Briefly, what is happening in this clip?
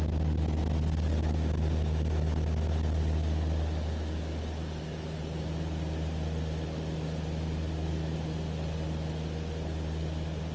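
Cessna 172's piston engine and propeller at takeoff power, heard from inside the cabin.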